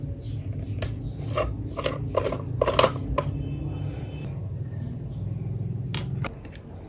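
Screw-top lid of a pink plastic jar of hydrogel eye patches being twisted open: a quick run of sharp plastic clicks over about two and a half seconds, then a few more light clicks near the end as the small plastic spatula is handled.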